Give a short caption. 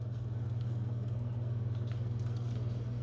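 Pasta water at a rolling boil in a large pot, bubbling over a steady low hum, with scattered light clicks and soft squishing as a slotted spoon stirs thick cream sauce.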